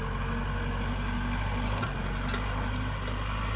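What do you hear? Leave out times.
Case 580 Super K backhoe loader's diesel engine running under load while the front loader bucket works. Its pitch rises and falls in slow swells several times as the machine pushes into brush and lifts it.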